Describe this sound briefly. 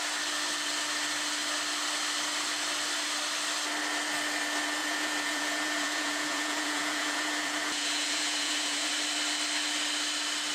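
Router spindle of a gantry woodworking machine running steadily with a high whine while milling wood.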